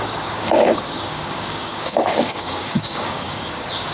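Knife slicing through a cucumber onto a plastic cutting board: a few separate sharp knocks of the blade meeting the board, irregularly spaced.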